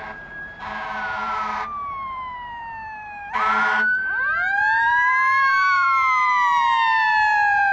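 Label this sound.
fire engine siren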